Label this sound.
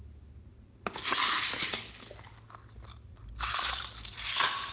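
beads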